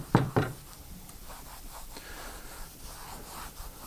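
Dry cloth rag rubbing back and forth over a welded metal test plate, wiping off excess penetrant during the removal step of a liquid penetrant test: faint, irregular scuffing, with three short, louder low sounds in the first second.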